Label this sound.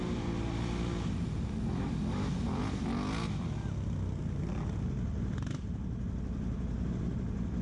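ATV engine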